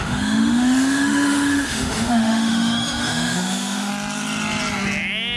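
A Honda CRX and a small pickup launching off a drag strip start line, engines revving hard as they pull away, with tyre squeal from wheelspin. The CRX botches its launch. Near the end comes a short, wavering high-pitched sound.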